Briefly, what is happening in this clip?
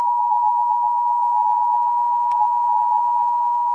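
Emergency Alert System attention signal for a tornado warning.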